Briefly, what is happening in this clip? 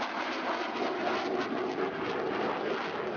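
Jet fighter's engines heard in flight as a loud, continuous rushing noise with a dense crackle running through it.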